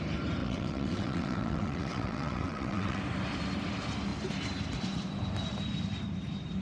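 Jet aircraft engines running, a steady rushing noise with a thin high whine that slowly falls in pitch.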